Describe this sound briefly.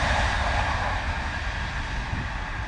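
Tokaido Shinkansen N700-series bullet train passing at high speed.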